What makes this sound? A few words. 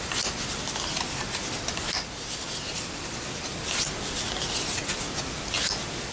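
playing cards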